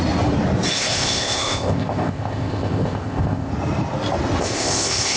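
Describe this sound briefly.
TGV high-speed train cars rolling past at low speed: a steady rumble of wheels on rail.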